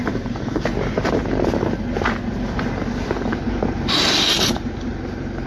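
Car engine idling, a low steady hum, under close rustling and handling noises, with a louder rustle lasting about half a second some four seconds in.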